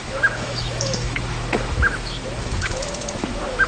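Birds calling outdoors: a short chirp repeated about every half second, with a few softer lower calls between, over a steady low hum.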